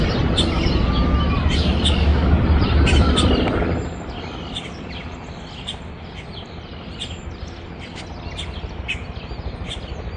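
Low rumble of a helicopter flying away out of sight, which cuts off about three and a half seconds in, with small birds chirping throughout.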